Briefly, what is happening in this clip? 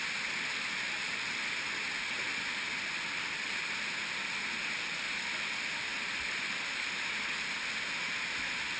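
Underground cave stream rushing down a rocky cascade.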